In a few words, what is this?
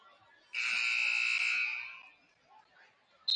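scoreboard horn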